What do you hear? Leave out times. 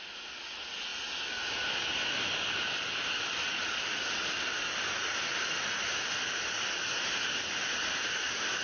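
Tokaido Shinkansen bullet trains passing at speed.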